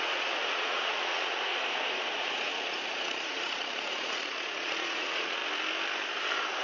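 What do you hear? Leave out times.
Pit bike engine revving up and down as the bike is ridden hard through corners, heard from a camera mounted on the bike.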